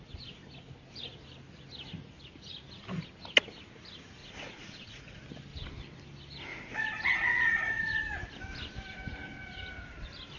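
A rooster crows once, loudly, about seven seconds in, and a second, fainter crow follows. Small birds chirp throughout, and a single sharp click sounds a few seconds in.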